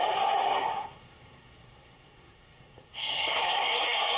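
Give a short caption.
Sanders sound from the Roads and Rails Loksound 5 DCC sound decoder in a Heljan Kestrel model diesel, played through the model's speaker.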